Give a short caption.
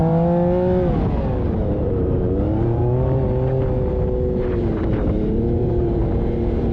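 A sand buggy's engine heard from the cockpit while driving over dunes, its note holding and wavering with the throttle.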